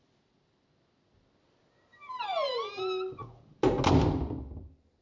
Soundscapes > Indoors
Creaking wooden door v09
Creaking wooden room door closes
Door, Room, Wooden